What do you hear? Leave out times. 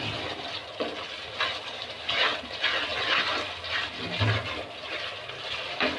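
A spatula stirring and scraping a thick, frying onion-tomato masala in a steel wok, with a light sizzle under the strokes.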